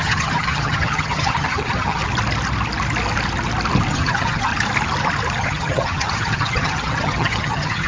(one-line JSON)
{"title": "Rue du Moulin, Linkebeek, Belgique - Small river - ruisseau", "date": "2022-03-26 10:16:00", "description": "Tech Note : Ambeo Smart Headset AB position.", "latitude": "50.78", "longitude": "4.33", "altitude": "54", "timezone": "Europe/Brussels"}